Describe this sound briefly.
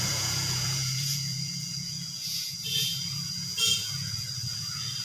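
Steady high-pitched insect trill, cricket-like.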